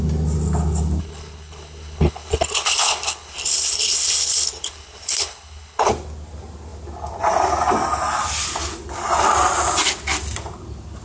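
Hands and a tape measure scraping and rubbing along a wooden plank, in several short passages, with two sharp clicks in the middle.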